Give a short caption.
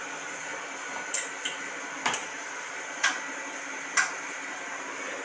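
Steady mechanical hum of a wax injection machine running.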